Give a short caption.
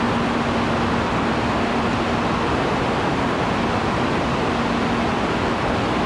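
CRH380B high-speed electric multiple unit standing at a platform with its cooling fans and ventilation running: a steady, loud rushing noise.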